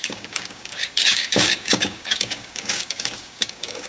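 Irregular light metallic clicks and clinks of small hardware being handled: nuts and washers threaded by hand onto the studs of a plastic inline fuse holder over the cable lugs.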